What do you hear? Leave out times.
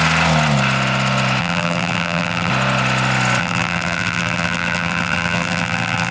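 GAZ-69 off-roader's four-cylinder petrol engine working on a steep grassy slope, its revs rising and falling.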